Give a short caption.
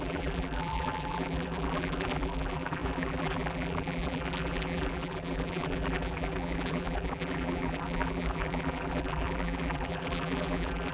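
Steady rumble and rush of a moving passenger train, with wind on the microphone.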